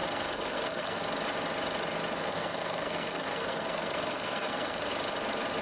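A small machine running with a fast, even mechanical clatter and a steady hum.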